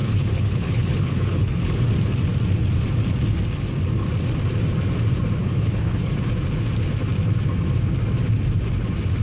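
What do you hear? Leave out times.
Steady noise inside a car in a heavy thunderstorm: rain on the roof and windshield mixed with the low rumble of the car's engine and road noise.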